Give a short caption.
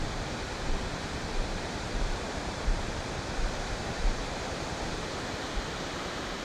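Rushing rapids of the Piteå River: a steady roar of white water.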